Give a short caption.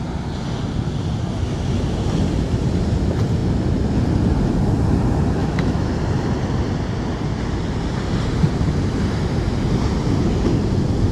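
Ocean surf breaking and washing up a sandy beach in a steady rush, with wind buffeting the phone's microphone.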